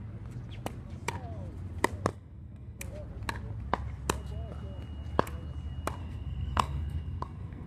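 Pickleball rally: paddles striking a hollow plastic pickleball, with the ball bouncing on the hard court, giving a string of sharp pocks, irregularly spaced, roughly one or two a second.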